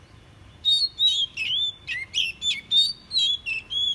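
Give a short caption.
Oriental magpie-robin singing a rapid phrase of about a dozen clear whistled notes, some sliding down in pitch.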